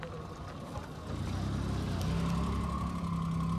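A motor vehicle's engine running steadily close by, with a low, even hum that grows louder about a second in.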